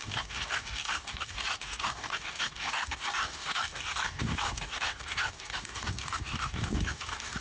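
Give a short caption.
A pack of dogs panting rapidly and steadily as they walk on leashes, with a few low thumps here and there.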